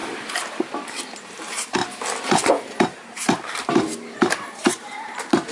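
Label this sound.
mortar and pestle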